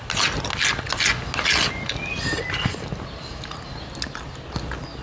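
Close-up chewing and lip-smacking of a mouthful of pentol meatballs: a run of wet clicks over the first two seconds, then quieter chewing.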